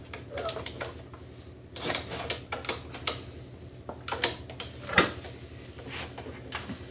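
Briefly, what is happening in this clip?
Irregular metal clicks and clacks as the drive-shaft assembly of a Snapper rear-engine riding mower is worked by hand, with the shaft, disc and fittings knocking together.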